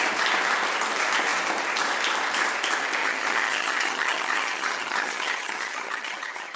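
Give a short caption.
Audience applauding.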